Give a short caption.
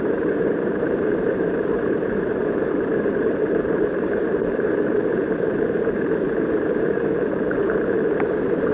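Steady, muffled rushing of river current picked up by a submerged camera.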